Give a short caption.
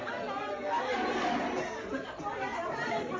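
Several people talking over one another in a room: overlapping party chatter.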